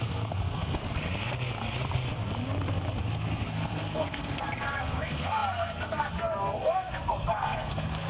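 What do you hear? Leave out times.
Several demolition derby cars' engines running together in a steady low drone, mixed with crowd voices.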